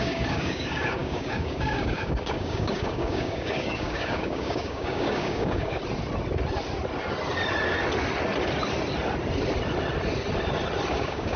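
Narrow-gauge steam train's passenger carriages rolling along the rails: a steady rumble with irregular clanks and clicks from the wheels and couplings, and a short wheel squeal about seven and a half seconds in.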